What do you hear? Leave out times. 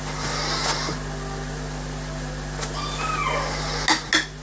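A pet's call.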